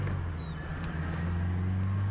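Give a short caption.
1982 BMW 320i's four-cylinder engine pulling under acceleration, heard from inside the cabin.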